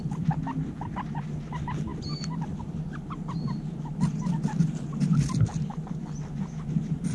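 Guinea pigs eating apple right at the microphone: irregular chewing and crunching clicks, with short soft squeaks repeating a few times a second. The louder crunches come a little after halfway and at the end.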